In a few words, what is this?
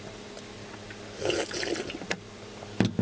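slurping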